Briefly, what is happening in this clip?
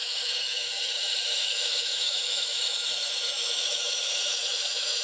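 Recorded start-up of a Fairchild Metroliner's Garrett TPE331 turboprop, the first engine running with a steady hissing whine. It is played from an MP3 player through small PC speakers sitting inside a model's hollow fuselage tube, which serves as a bass cannon.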